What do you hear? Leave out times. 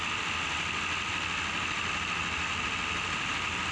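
Diesel-electric locomotive arriving at a station, its engine running slowly.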